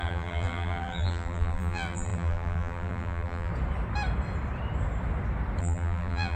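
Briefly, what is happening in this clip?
Birds calling.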